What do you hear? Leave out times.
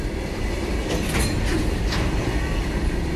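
Indian Railways goods train of covered boxcars rolling past: a steady loud rumble and clatter of wagon wheels on the rails.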